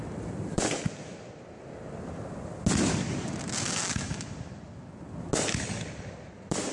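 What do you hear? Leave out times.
Aerial firework shells bursting overhead.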